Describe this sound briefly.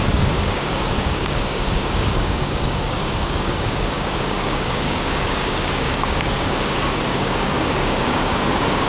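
Ocean surf breaking and washing onto the beach: a steady rushing noise that swells and eases only slightly.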